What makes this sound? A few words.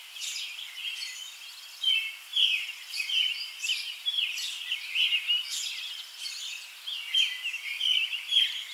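bird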